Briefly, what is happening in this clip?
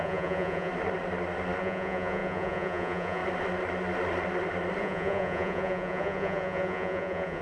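DJI Phantom quadcopter's motors and propellers whirring steadily, heard from the GoPro mounted on the drone. Several pitches sound together and waver slightly up and down as the motors adjust speed in flight.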